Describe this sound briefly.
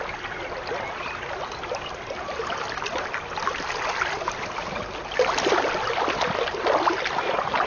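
River water running over a shallow riffle.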